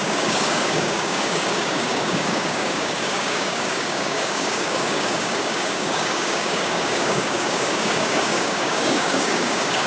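Floodwater rushing in a steady, even flow around tree trunks, starting and stopping abruptly.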